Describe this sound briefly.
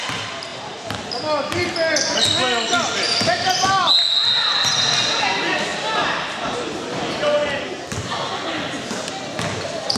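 Basketball game in a gym: the ball being dribbled and bouncing on the hardwood court, with players and spectators shouting and calling out, echoing in the large hall.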